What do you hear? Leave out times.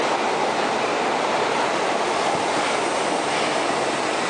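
São Paulo Metro Fleet D train D45 running along the station platform: a loud, steady rolling of wheels on rail.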